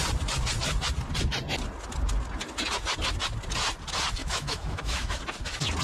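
A garden rake scraping dry grass and leaf litter across brick pavers and dirt in quick repeated strokes. About five and a half seconds in, a Stihl handheld leaf blower starts and runs steadily.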